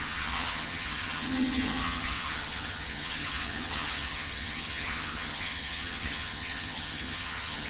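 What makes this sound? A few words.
bath water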